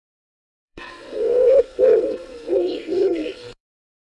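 A pigeon cooing: a run of about four low coos that starts abruptly about a second in and cuts off suddenly near the end.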